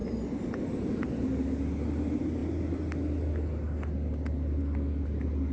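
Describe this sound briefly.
Natural-gas automated side-loader garbage truck working a pickup: its engine runs under load while the hydraulic arm lifts and empties a trash cart, with a wavering hydraulic whine and several sharp knocks as the cart is dumped.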